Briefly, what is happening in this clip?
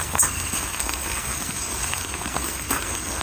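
Light rain: steady pattering with scattered drops ticking on surfaces, and a few sharper drops now and then, over a faint low rumble.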